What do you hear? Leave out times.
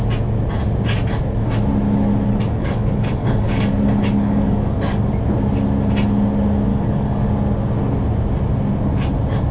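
City bus running along the road, heard from inside the passenger cabin: a steady engine and road rumble with a drone that swells and fades, and frequent small rattles and clicks from the bus body.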